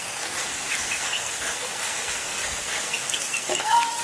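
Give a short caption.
Short chirping bird calls, typical of chickens, over a steady noisy background.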